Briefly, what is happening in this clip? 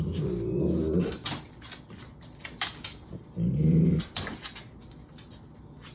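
A dog growling low in two bouts.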